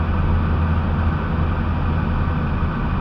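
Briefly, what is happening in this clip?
Light aircraft's piston engine and propeller droning steadily in cruise flight, heard from inside the cockpit as a loud, even low hum with a rushing hiss over it.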